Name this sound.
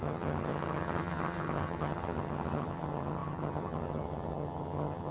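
noise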